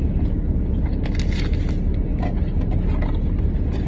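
Paper burger wrapper crinkling and rustling in the hands in irregular bursts from about a second in, over a steady low hum inside a car.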